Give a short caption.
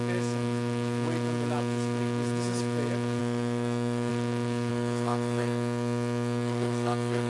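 Steady electrical mains hum with a stack of overtones, unchanging throughout, with faint scattered voices underneath.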